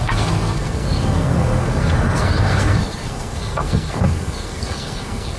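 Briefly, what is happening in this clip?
Birds calling in the background, a few short calls, with several sharp clicks and light taps as small lure parts are handled on a wooden board.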